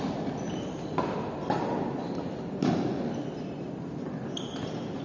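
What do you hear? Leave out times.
Badminton rally: about six sharp cracks of rackets striking the shuttlecock, with short squeaks of court shoes on the floor, over a steady background hum.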